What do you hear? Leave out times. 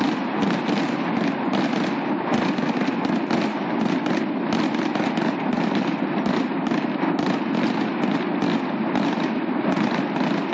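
Aerial fireworks going off.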